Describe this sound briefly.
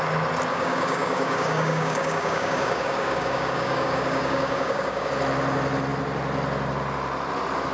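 JR Kyushu KiHa 47 diesel railcar's engine idling steadily at the platform.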